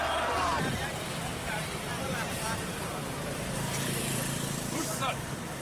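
Crowd of marchers shouting a slogan together, which breaks off about a second in, then a din of scattered voices over a low steady hum of traffic engines.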